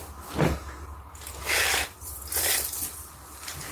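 Soft rustling and swishing of a down sleeping bag's nylon shell being handled and smoothed flat, in a few short strokes. There is one sharp click about half a second in.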